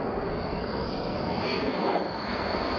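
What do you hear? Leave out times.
F-15E Strike Eagle on approach with its landing gear down: a steady loud rush of jet noise from its twin turbofan engines.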